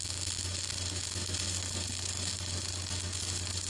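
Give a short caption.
Flux-cored arc welding a root pass: the arc crackles and sizzles steadily, with a steady low hum underneath.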